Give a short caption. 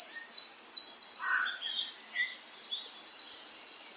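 Several birds chirping and singing in overlapping high-pitched rapid trills and short notes, with two brief lulls along the way.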